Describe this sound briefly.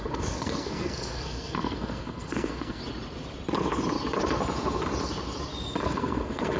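Frontón a mano rally: a hard handball slapped by bare or gloved hands and cracking off the front wall and floor.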